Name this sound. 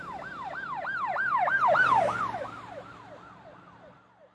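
dog, police siren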